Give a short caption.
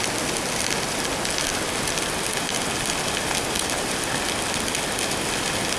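Underwater ambient sound picked up by a camera in a waterproof housing: a steady hiss with scattered, irregular sharp clicks.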